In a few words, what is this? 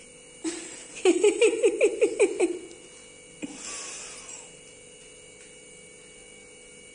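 laughter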